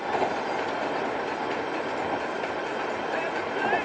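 Steady road and engine noise inside a moving car's cabin.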